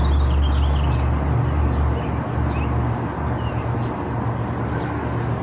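A steady, high-pitched insect chorus over a low rumble that fades out about one and a half seconds in.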